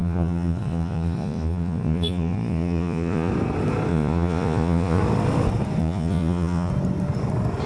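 Motorcycle under way: its engine running steadily, mixed with wind rush on the microphone.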